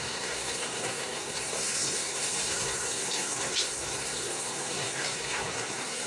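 Spinach sizzling faintly as it wilts in a stainless steel pan while it is stirred, with two short clinks of the utensil against the pan about three seconds in, the second louder.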